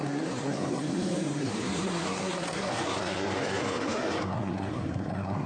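AH-64 Apache attack helicopters flying low and fast past the camera: a steady rotor and turbine sound that grows louder up to about three and a half seconds in. Then it changes abruptly to a duller, steady helicopter sound.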